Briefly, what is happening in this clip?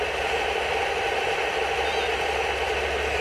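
A 1:16 radio-controlled recovery tank model's electric motors and gearing whir steadily as it works its crane boom.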